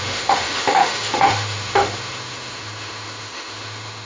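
Wooden spatula scraping and stirring thick milk-cake mixture (khoya cooked down with sugar and ghee) in a metal pot: four strokes about half a second apart in the first two seconds, then only a low steady hiss from the pot on the heat.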